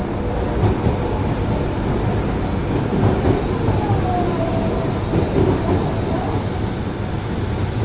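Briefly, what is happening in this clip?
Osaka Municipal Subway 66 series train with a Mitsubishi IGBT inverter, running, heard from inside the car: continuous wheel and track rumble.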